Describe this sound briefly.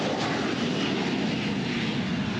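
Airplane engines at an airport: a steady hum of several engine tones.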